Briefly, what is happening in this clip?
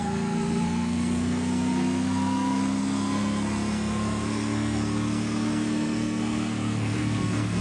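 Race car engine heard from inside the car's cabin while lapping a circuit.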